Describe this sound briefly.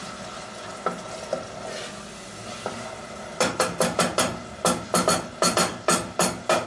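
Ground meat frying and sizzling in a pan while it is stirred with a spoon, with scattered scrapes and clicks.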